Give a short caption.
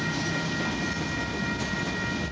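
Diesel freight train passing close by.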